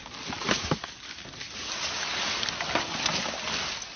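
Plastic bags, dry leaves and paper in a dumpster rustling and crinkling as the trash is rummaged through, with a couple of sharper crackles about a second in.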